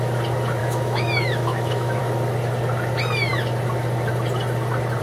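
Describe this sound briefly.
Aquarium filter running: a steady low hum with water trickling.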